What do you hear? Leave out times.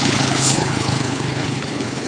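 A motor vehicle's engine running steadily nearby.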